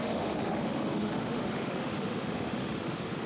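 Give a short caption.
Steady rushing outdoor background noise that swells and fades slowly, with a few faint clicks.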